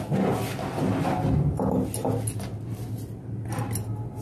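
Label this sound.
hands rubbing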